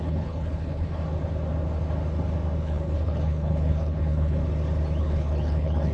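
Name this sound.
bulldozer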